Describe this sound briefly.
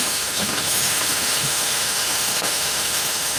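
Chopped onion sizzling steadily in hot oil in a kadai.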